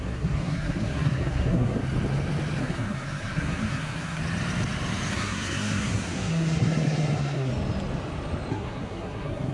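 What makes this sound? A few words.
diesel locomotive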